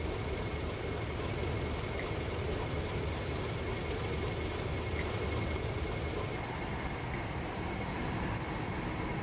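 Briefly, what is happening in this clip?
British Rail Class 31 diesel-electric locomotive's English Electric V12 engine running steadily.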